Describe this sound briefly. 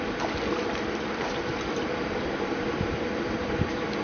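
Light splashing of water in an inflatable kiddie pool over a steady low background rumble.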